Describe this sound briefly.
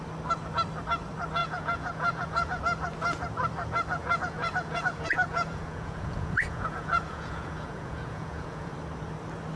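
Canada geese honking.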